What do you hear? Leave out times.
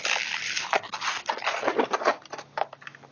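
Latex balloons being twisted by hand: a dense, irregular run of rubbery squeaks and crinkles as a small bubble is twisted into an inflated white round balloon.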